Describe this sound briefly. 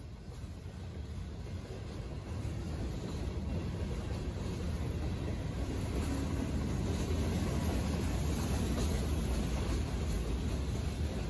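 Providence & Worcester freight train rolling past at close range.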